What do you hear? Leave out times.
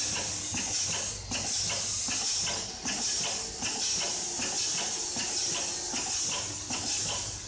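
Hardware-parts counting and packing machine running: vibratory bowl feeders buzz with the dense rattle of screws over a steady hiss, with frequent irregular clicks and clatters from the feed chutes and pneumatic cylinders, and a low hum that comes and goes.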